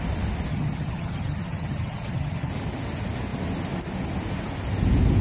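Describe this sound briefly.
Thunderstorm: rain hissing steadily, with rolling thunder rumbling low.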